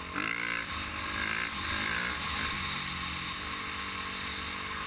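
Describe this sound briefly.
Dirt bike engine running at speed under a helmet camera, with heavy wind rush over the microphone.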